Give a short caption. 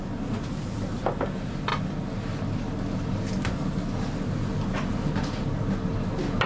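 Wooden rolling pin knocking and rolling on a wooden board as dough is rolled out, a scattering of sharp knocks.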